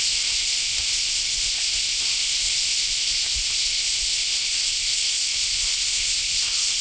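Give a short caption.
A loud, steady high-pitched hiss throughout, with faint voices underneath.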